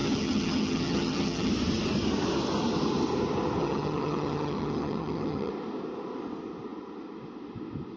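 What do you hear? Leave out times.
Freight train of covered hopper wagons, hauled by an E652 electric and a G2000 diesel locomotive, passing through the station without stopping.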